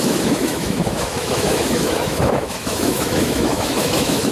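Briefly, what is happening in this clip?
Cars of a manifest freight train rolling past at close range: a loud, steady rumble of steel wheels on rail, with the wheels clacking over the rail joints.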